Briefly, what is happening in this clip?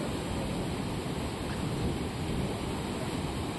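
Muddy floodwater pouring over a low weir wall and churning in the channel below: a loud, steady rush of falling water from a stream swollen by heavy rain.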